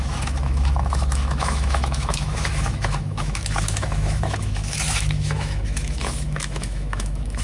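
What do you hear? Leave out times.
Hands folding a wrapper around a parcel of glutinous rice and beef floss: irregular crinkling and rustling, over a low steady hum.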